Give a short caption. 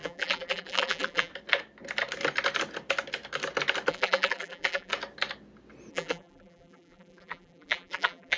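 Qwerkywriter typewriter-style mechanical keyboard being typed on: quick runs of clicking keystrokes broken by short pauses.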